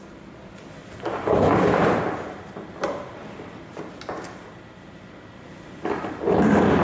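Two short scraping, rustling sounds, each about a second long, one a little over a second in and one near the end, as a small fabric-draped dress form is handled and turned on a table.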